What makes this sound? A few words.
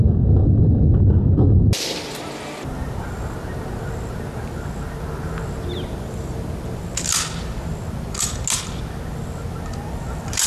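crack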